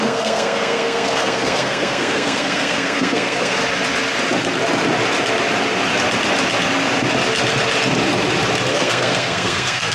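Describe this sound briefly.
H0-scale model passenger train of Corail coaches rolling along the layout track: a steady rattle with many small clicks of wheels on rails, changing in character with each cut between shots.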